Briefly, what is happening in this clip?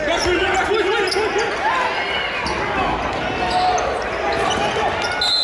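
Basketball game sounds in a gym: sneakers squeaking on the hardwood, the ball bouncing, and players and crowd shouting. A short steady whistle blast comes late, as play stops on a loose-ball scramble.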